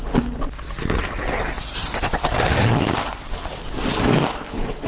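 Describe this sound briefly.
Close-miked crunching and chewing of chunks of packed shaved ice, bitten off and ground between the teeth: a near-continuous run of crisp, gritty crunches.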